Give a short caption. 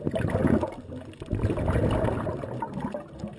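Scuba regulator breathing underwater.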